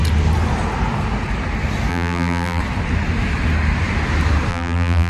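Steady background road traffic noise.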